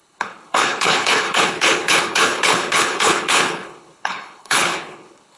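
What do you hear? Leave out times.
Hammer tapping a new retaining pin through a golf trolley clutch into its axle, metal on metal. One light tap.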